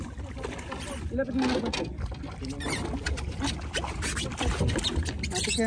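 A kingfish splashing and thrashing in the water at the boat's side as it is gaffed, with irregular knocks and one louder thump near the end, over a steady low rumble.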